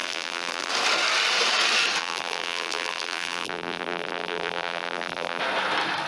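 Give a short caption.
OO gauge model train running on the track.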